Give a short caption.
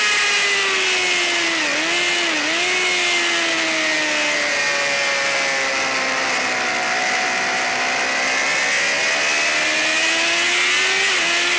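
A sportbike's engine at high revs on a race track, running without a break, its pitch rising and falling as the rider accelerates, shifts and brakes.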